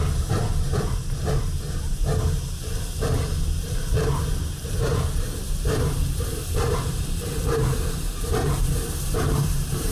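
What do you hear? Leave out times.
Replica 4-4-0 steam locomotive chuffing past at slow speed.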